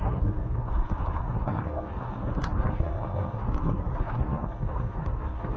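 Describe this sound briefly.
Wind buffeting the microphone with a steady rumble, over water rushing and splashing along a surfski hull as it is paddled through choppy sea, with scattered short sharp splashes.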